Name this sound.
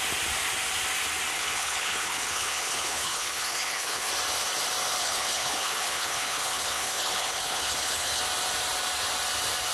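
jigsaw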